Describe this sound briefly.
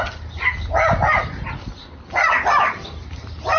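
A dog barking several times, in short runs of two or three barks.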